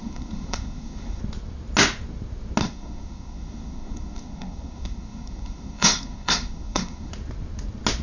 My Dining Room, Reading, UK - lighting a fire
The first time a fire has been lit in the dining room for a few years; it was a bit smoky but very nice to see flames in the grate and to feel briefly connected to the old soundscape of this house - the pre-central-heating soundscape. Mixed with 2015 police sirens.